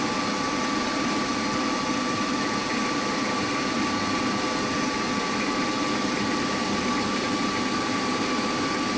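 Bench milling machine's spindle running steadily with a 2.2 mm drill, drilling a small hole through a brass carburettor body: an even motor hiss with a steady whine that comes in right at the start.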